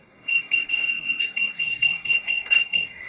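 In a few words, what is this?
laser level receiver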